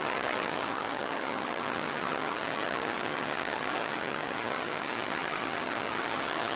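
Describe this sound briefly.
Steady rushing noise of a storm, heavy rain and strong wind together, with no separate knocks or impacts.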